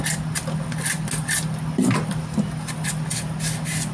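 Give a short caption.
A blade scraping the skin off a chayote in quick short strokes.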